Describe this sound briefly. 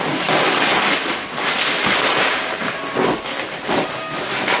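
Plastic bubble wrap rustling and crinkling as it is pulled off a cardboard box, in a series of uneven bursts.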